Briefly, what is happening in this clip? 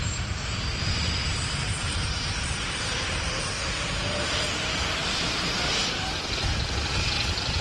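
UH-1 Huey helicopter's turbine engine spooling up on the ground.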